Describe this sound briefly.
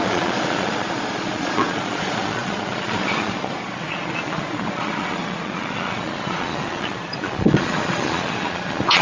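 Diesel engines of a Hitachi ZX870 excavator and a Cat 740B articulated dump truck running steadily.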